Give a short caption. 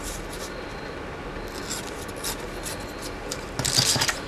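A book page being torn along the edge of a ruler in short rasping pulls, with paper rustling and small ticks from the ruler.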